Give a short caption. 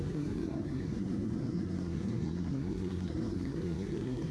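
Inline-four 1000 cc sport-bike engine idling steadily through an aftermarket exhaust.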